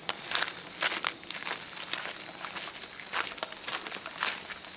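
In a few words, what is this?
footsteps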